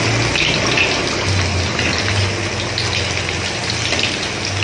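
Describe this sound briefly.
Battered banana fritters frying in hot oil in a metal wok: a steady sizzle and crackle, with a few scrapes and taps of a metal spatula turning them. The fritters are golden and about done.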